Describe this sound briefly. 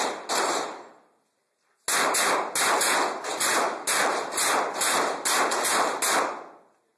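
Rapid pistol fire echoing off the concrete walls of an enclosed range while a shooter works a timed course of fire.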